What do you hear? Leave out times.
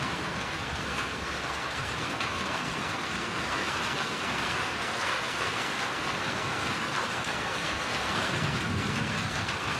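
Thunderstorm: steady rain falling.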